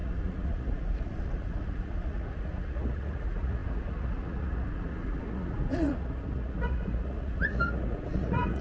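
Steady street-traffic rumble, with a few short high-pitched toots in the last three seconds, like distant car horns.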